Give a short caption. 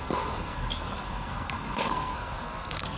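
Tennis ball being hit back and forth in a baseline rally.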